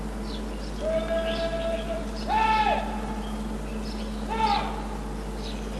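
A parade-ground drill command shouted in drawn-out syllables: one long held note, then two short, higher, louder barked calls.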